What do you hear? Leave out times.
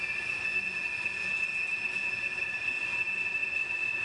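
Freight train cars rolling past with their wheels squealing on the tight curve: several high, steady squealing tones that come and go and change pitch over a constant rumble of the wheels on the rails.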